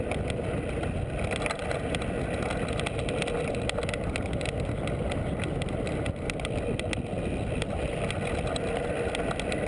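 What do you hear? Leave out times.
Mountain bike riding fast down a dirt trail, heard from a camera mounted over the front wheel: a steady rush of wind and tyre noise with constant clattering and rattling of the bike over bumps.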